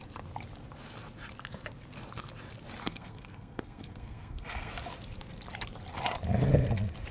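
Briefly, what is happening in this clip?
Dogs chewing and tearing at a raw whole chicken right at the microphone: wet crunching and snapping bites as bone and meat give way.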